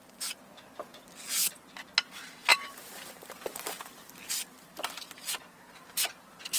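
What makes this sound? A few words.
filler spreading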